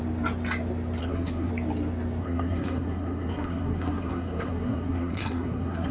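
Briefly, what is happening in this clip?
Close-up mouth sounds of people eating grilled pork belly and rice by hand: scattered wet chewing smacks and lip clicks.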